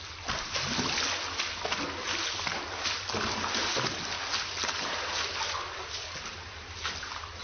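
Footsteps splashing and sloshing through shallow water, with many irregular splashes starting about half a second in.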